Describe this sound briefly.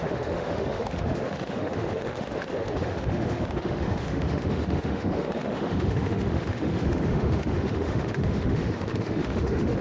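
A 2007 Triumph Sprint ST 1050 being ridden at a steady speed: its three-cylinder engine running evenly under wind rushing over the microphone.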